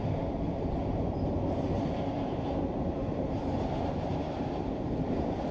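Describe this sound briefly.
Empty double-stack intermodal well cars of a freight train rolling past on steel wheels: a loud, steady rumble with a repeated clack of the wheels on the rail.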